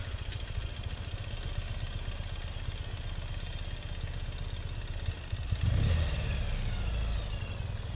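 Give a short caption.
Ural sidecar motorcycle's air-cooled flat-twin engine idling.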